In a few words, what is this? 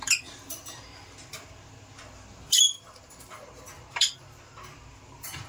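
lovebird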